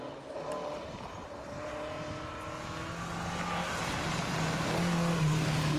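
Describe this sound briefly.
A historic rally car's engine at full throttle on a gravel stage, the pitch climbing and dropping back as it changes up through the gears.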